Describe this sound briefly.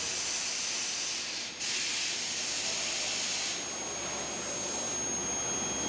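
Medium-frequency induction forging heater running, a steady high-pitched whine from the induction coils over a loud hissing rush that swells and drops several times.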